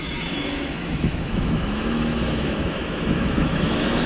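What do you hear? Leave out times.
A ČD Class 814 Regionova diesel railcar runs over the level crossing.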